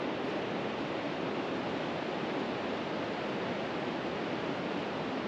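Steady rush of surf breaking along a flat sandy shore, with no single waves or other events standing out.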